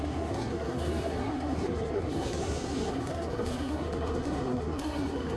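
Narrow-gauge diesel locomotive under way, heard from inside its cab: a steady low engine drone mixed with the running noise of the wheels on the track.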